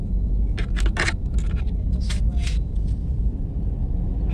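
2.5 mm bonsai wire being handled and bent by a gloved hand: a few short scrapes and clicks, clustered about a second in and again near the end, over a steady low rumble.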